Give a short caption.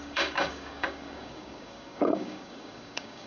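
Sharp clicks and knocks of a ceramic plate being handled and set down on a hard countertop.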